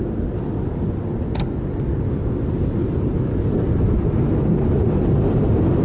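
Sea surf washing against the rocks with wind on the microphone: a steady low rumble that swells a little in the second half. One sharp click a little under one and a half seconds in.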